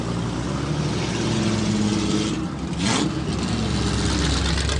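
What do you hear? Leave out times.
Vintage speedway stock car engines idling and revving, their pitch rising and falling again and again as throttles are blipped.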